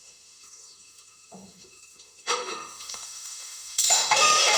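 Low level at first, then a sudden metal clatter about two and a half seconds in. From about four seconds, a spatula stirs and scrapes cubes of red pumpkin frying in a metal kadhai, with sizzling.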